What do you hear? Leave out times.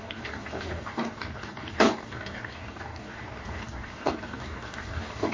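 A thin fish curry simmering in a metal kadai: a steady bubbling hiss with about six short, sharp pops spread through it.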